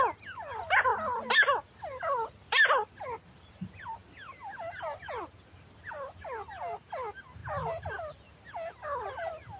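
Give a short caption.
Grey francolins (grey partridges) calling: a steady run of short, falling, chattering notes.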